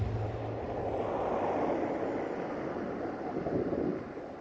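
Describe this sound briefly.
A heavy low rumble from a vehicle or engine.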